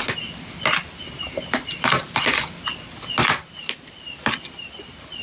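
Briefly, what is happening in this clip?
Metal spoon clicking and scraping against a plastic plate as rice in coconut milk is scooped up, along with eating sounds.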